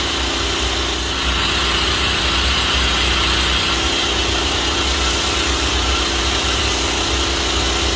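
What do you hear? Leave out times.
Pressure washer engine running steadily, with the hiss of water spraying from a rotary surface cleaner onto roof slates.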